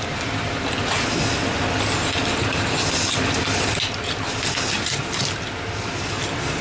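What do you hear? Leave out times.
A knife cutting through a raw stingray on a cutting board: wet squishing of the flesh with scattered sharp clicks and knocks, over a steady hum.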